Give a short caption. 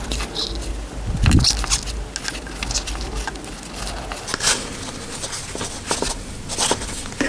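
Close handling noises from fitting a rubber cord sleeve into an opened power drill's handle: rubbing and scraping of rubber and metal, with scattered sharp clicks and knocks of small parts and tools on the bench.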